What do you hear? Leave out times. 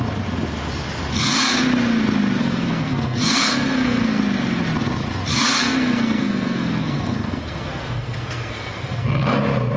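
Mercedes-AMG S63 (W222) twin-turbo V8 revved while standing, through an OFK aftermarket exhaust.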